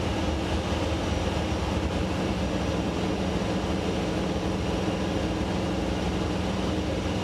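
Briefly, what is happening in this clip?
Robin HR200 light aircraft's piston engine and propeller running steadily at constant power in level flight, heard inside the cockpit.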